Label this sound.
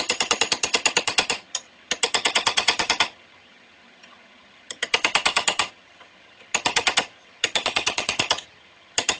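fork seal tapping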